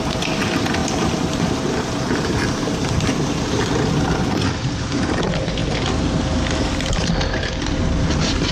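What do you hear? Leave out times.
Thompson friction-type envelope feeder running: a steady motor and belt hum with a rustling, ticking patter of envelopes being pulled through.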